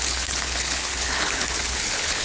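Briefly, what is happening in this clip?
Steady rain falling on rainforest foliage and leaf litter, with many scattered sharp ticks of individual drops.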